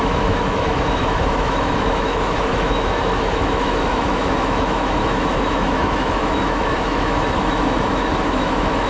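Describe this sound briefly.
Axelson engine lathe running at 850 RPM on power feed, a steady mechanical whine and hum from the spindle drive and gearing.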